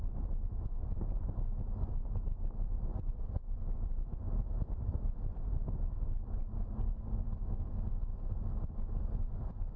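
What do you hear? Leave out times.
BMW E46 M3's straight-six engine running hard on track, heard from inside the cabin over steady road and wind noise; its note shifts in pitch several times as the car accelerates and slows.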